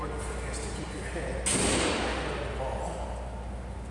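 A single sharp bang about one and a half seconds in, echoing in a large hall and dying away over about a second.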